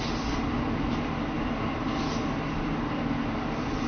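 Steady low room hum, with a few faint soft swishes of tarot cards being handled and slid across a cloth-covered table.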